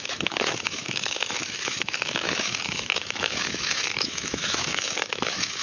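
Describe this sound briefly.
Hockey skate blades scraping and gliding across outdoor rink ice in continuous strides: a steady hiss made of many short scrapes, without pause.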